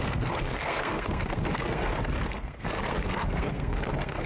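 Car rolling over: a loud, continuous jumble of impacts, rattling and scraping as the body tumbles, with a brief lull about two and a half seconds in.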